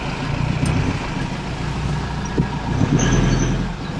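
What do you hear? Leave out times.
Inside the cab of a Toyota Hilux moving slowly over a rough, rocky dirt track: a low, steady engine and road rumble, broken by many short, sharp knocks and rattles as the vehicle jolts over the stones.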